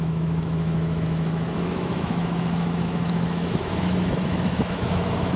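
Outrigger passenger boat's engine running steadily, its pitch stepping up a few times as it speeds up.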